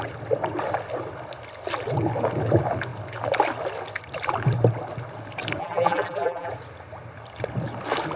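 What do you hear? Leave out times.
A kayak being paddled, with irregular paddle strokes splashing and dripping in calm river water.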